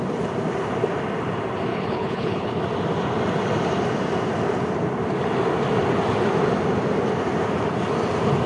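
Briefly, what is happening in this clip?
Sea surf breaking on a sandy beach: a steady wash of waves that swells louder several times as bigger waves crash in.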